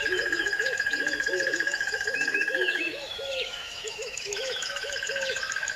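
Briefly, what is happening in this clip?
Nature ambience.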